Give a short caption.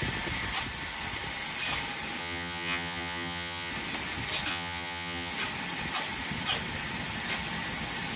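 Vertical band saw running with a steady hiss, cutting small pieces of branch wood one after another.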